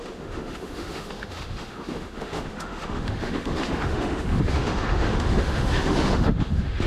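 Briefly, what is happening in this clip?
Wind buffeting the action-camera microphone while a mountain bike rides a dirt trail, with tyre rumble and scattered knocks and rattles from the bike over bumps.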